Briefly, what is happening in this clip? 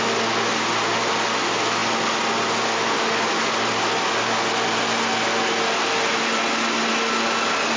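R160 subway train pulling out of an underground station.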